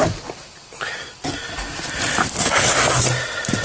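Handling noise from a handheld camera being moved and repositioned: rustling and scraping, with a short burst at the start and a longer stretch that builds up and is loudest from about two and a half to three and a half seconds in.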